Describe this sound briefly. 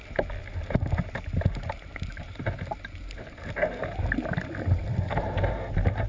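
Underwater sound picked up by the camera: an uneven low rumble of moving water that swells and fades, with many scattered clicks and pops.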